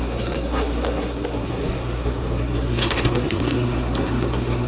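Clear plastic fish-shipping bags crinkling as a hand rummages among them, with a few short crackles about three seconds in, over a steady low hum.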